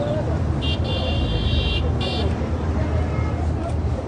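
A high-pitched vehicle horn sounds twice in street traffic, a blast of about a second starting near the beginning and a short one just after it, over a steady rumble of traffic and voices.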